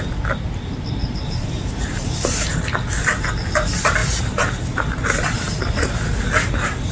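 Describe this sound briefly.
Shih Tzu puppies playing with a rope string toy: many short, high squeaks and yips, with the cotton strings rustling and dragging on the floor mat.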